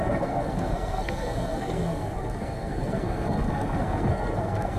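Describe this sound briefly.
Underwater sound picked up through a camera housing.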